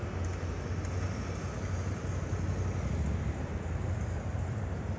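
Motorcycle engine running at low speed as the bike rides slowly past close by, loudest about three seconds in, over a steady din from a busy exhibition hall.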